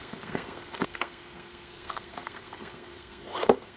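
Gear being packed into a fabric stuff sack and its top handled: soft nylon rustling with a few light taps, and a louder short rustle near the end. A steady chirring of insects runs underneath.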